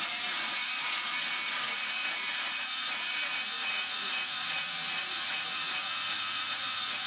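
Electric pencil sharpener running steadily as a colored pencil is held pushed into it, the motor giving a steady whine over the grinding of the blades cutting the pencil's wood and lead.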